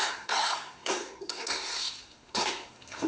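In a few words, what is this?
stirring spoon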